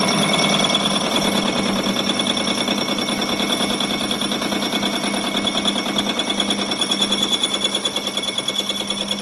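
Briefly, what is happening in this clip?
Metal lathe taking a facing cut across a spinning metal disc: the cutting tool rattles rapidly against the metal with steady high ringing tones over the machine's low hum.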